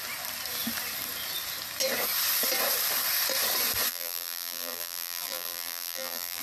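Onions with freshly added ginger and cumin paste sizzling in hot oil in a metal karahi. About one and a half seconds in, a flat metal spatula starts stirring, clicking and scraping against the pan, and the sizzle grows louder, then drops back near the end.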